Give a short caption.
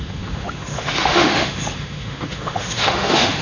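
Muddy pond water being bailed with a plastic bucket.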